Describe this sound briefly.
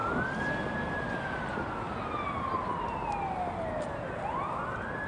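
Emergency vehicle siren sounding a slow wail.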